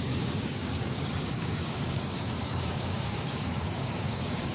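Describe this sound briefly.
Steady rushing noise with no distinct events, heaviest and most fluttering in the low end, with an even hiss on top.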